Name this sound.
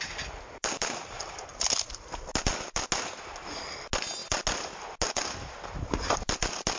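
pistol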